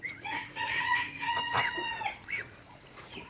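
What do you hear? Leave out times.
Embden geese honking and calling among farmyard chickens.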